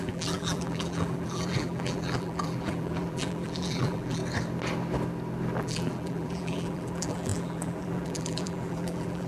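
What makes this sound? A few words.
ice chewing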